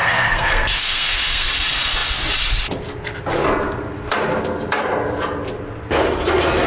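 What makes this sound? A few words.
compressed air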